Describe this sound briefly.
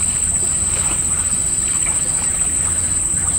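Steady high-pitched insect drone from the surrounding field, with a low steady hum underneath and faint scattered short calls.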